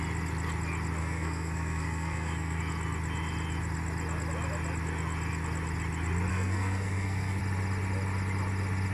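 Heavy diesel engine of a railway recovery crane running steadily with a low hum, then throttling up about six seconds in: its pitch steps up and it gets louder, as when the crane takes up load.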